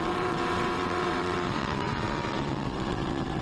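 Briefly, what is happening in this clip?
2010 Aprilia RSV4's V4 engine at speed on track, rising in pitch as it accelerates, dropping in steps at gear changes and falling away when it slows for corners, with a steady rush of wind noise underneath.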